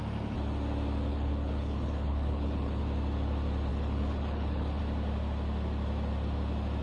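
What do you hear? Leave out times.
Avant 760 compact loader's diesel engine running steadily at idle. Its low note shifts slightly a few times.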